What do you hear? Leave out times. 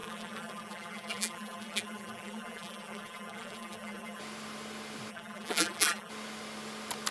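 Steady mechanical hum throughout, with a few sharp metal clicks from a steel hex key tapping and turning in the screw heads of a copper heat-sink plate.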